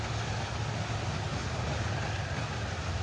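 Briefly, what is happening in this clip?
Goods train of hopper wagons and container wagons rolling past, a steady rumble of wheels on rail.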